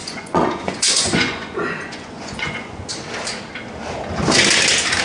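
Heavy steel bevel gear assembly of a Case 1150 crawler transmission being slid into the housing: metal scraping and a few knocks, with the loudest scrape and clank about four and a half seconds in. It goes in easily.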